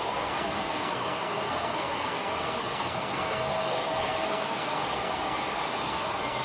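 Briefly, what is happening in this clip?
Solar-powered multi-spindle charkha running: a steady whir from its motor and spinning spindles, with a faint steady tone.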